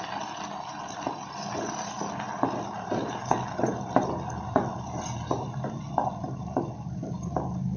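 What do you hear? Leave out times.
A spatula stirring and knocking against a nonstick kadai as freshly added ground masala paste fries in oil with a soft sizzle.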